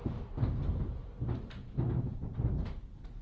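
A planchette sliding across a wooden Ouija board: an uneven scraping broken by small knocks as it shifts and stops under the fingers.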